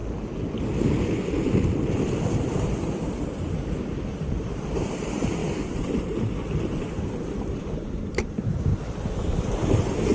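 Wind buffeting the microphone over the wash of sea waves breaking against a rocky shore, with surges of surf hiss. A single sharp click sounds about eight seconds in.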